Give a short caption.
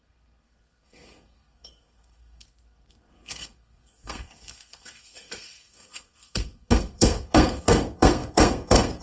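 Hammer driving a ball bearing into a metal pedestal housing of a John Deere 520 pedal tractor.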